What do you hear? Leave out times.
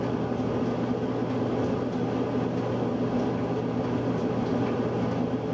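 Electric clothes dryer running on a timed high-heat cycle, its drive motor, blower and turning drum making a steady rumble with a constant low hum.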